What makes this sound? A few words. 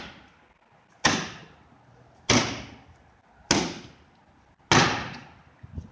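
bag impact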